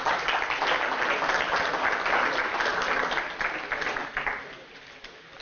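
Audience applauding, the clapping dying away about four to five seconds in.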